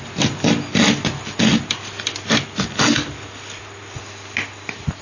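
A small homemade wooden hand plane pushed in quick strokes across a wooden board, each pass a short rasping scrape as the blade lifts a shaving, about ten passes in three seconds. The strokes stop about three seconds in, followed by a couple of light knocks as the plane is handled.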